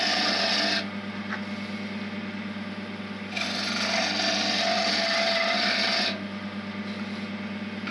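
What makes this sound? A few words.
wood lathe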